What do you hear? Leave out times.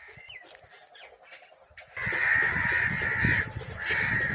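A flock of crows cawing over and over.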